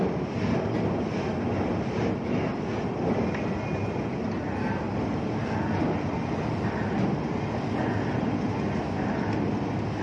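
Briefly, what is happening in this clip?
Heavy construction machinery running steadily and loudly, a dense rumbling noise with irregular small knocks through it, during tremie concreting of a bored pile.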